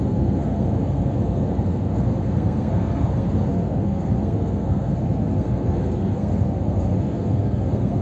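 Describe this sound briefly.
Steady low rumble of a 2023 Scania R500 truck cruising at motorway speed, heard inside the cab: its 13-litre straight-six engine running under light load, mixed with tyre and road noise.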